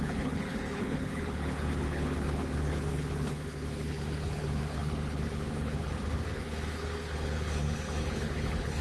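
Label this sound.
diesel engine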